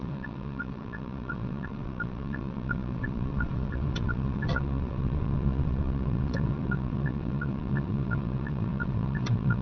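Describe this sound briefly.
Car engine and tyre noise heard from inside the cabin while driving slowly.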